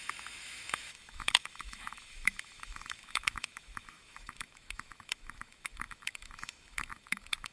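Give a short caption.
A steady hiss of rain and handling noise from a hand-held camera carried while walking, with scattered clicks.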